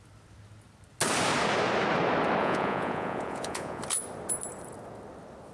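A single rifle shot from a 1903 Springfield about a second in, its echo fading away over several seconds. A few short metallic clicks with a brief ring follow a couple of seconds after the shot.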